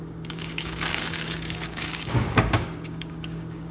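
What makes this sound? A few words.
plastic bag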